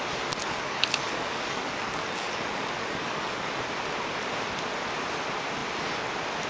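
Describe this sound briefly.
Newly caught tinder bundle of dried grass and small twigs burning.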